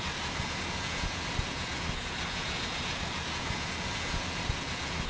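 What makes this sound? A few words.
vacuum truck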